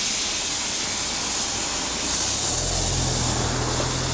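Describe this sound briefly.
A 15-inch gauge steam locomotive letting off steam.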